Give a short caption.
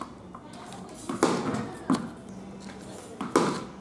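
A tennis ball being bowled and batted on a concrete pitch.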